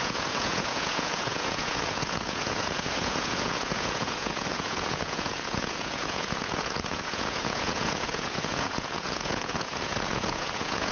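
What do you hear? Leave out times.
Steady, heavy rain falling during a thunderstorm.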